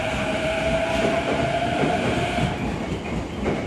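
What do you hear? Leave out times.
JR E233 series 1000 train with Mitsubishi IGBT-VVVF inverter drive accelerating away from the platform.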